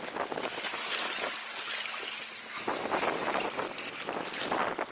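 Wind buffeting the microphone over waves washing against the seawall rocks, gusting louder about two and a half seconds in.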